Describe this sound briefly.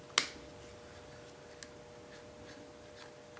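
Sharp metal clicks and taps of a T-handle hex key working a screw out of a dual-action air sander's housing: a few scattered ticks.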